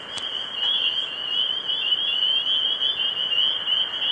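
A dense chorus of frogs calling at night: many overlapping high-pitched calls merge into one continuous ringing, with a softer, lower chorus beneath. There is a single faint click about half a second in.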